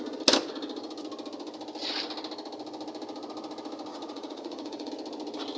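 Whirlpool top-load automatic washing machine spinning its drum in the spin-dry cycle: a steady hum with a fast, even rattle. About half a second in, the glass lid snaps shut with a single sharp clack.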